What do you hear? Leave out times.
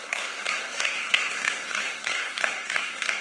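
Congregation applauding: many people clapping together.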